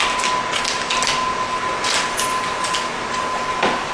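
Paper wrapper of a stick of cold butter crinkling and crackling in many small clicks as it is peeled off by hand; near the end a single knock as a chef's knife cuts down through the butter onto a wooden cutting board. A faint steady high tone sounds under it.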